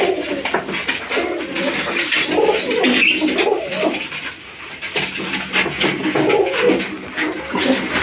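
Uzbek tumbler pigeons cooing, a repeated warbling coo that wavers up and down, with a brief lull about halfway through.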